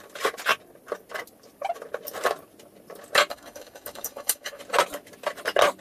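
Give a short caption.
Wood carving on a small wooden figure: a carving tool cutting into the wood in scattered sharp clicks and scrapes.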